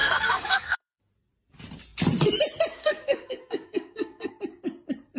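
A person laughing: a long run of quick, high-pitched 'ha' pulses, about four a second, each dropping in pitch. The laugh starts about one and a half seconds in and slows and fades toward the end.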